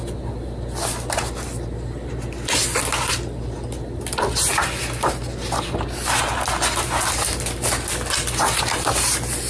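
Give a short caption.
Pages of a hardcover picture book being turned one after another.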